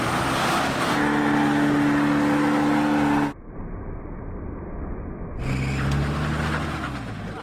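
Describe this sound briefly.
Mitsubishi Pajero 4x4 engines revving hard under load on muddy off-road climbs, in a run of short clips cut together.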